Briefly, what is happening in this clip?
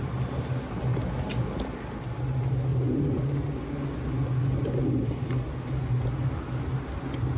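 Road traffic passing close by: cars running along the road.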